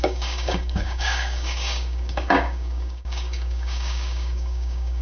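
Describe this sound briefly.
Chef's knife cutting orange and apple slices on a wooden cutting board: a few knocks of the blade on the board.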